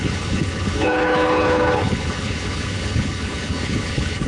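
A train horn sounds one blast of about a second, several tones together, about a second in, over the steady rumble of Amtrak Superliner passenger cars rolling past.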